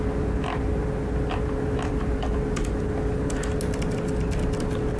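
Computer keyboard keys clicking: a few scattered keystrokes, then a quicker run of typing near the end, over a faint steady hum.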